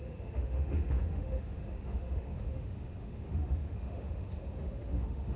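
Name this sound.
subway train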